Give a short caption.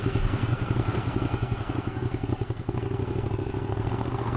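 Road traffic: cars driving past with engine and tyre noise.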